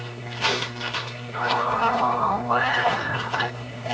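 Two drawn-out, high-pitched vocal cries about halfway through, the second rising and then falling, like a whine or meow.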